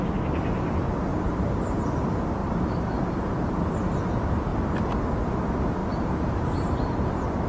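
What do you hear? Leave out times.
Outdoor park ambience: a steady low rush of background noise, with faint short high bird chirps scattered through it.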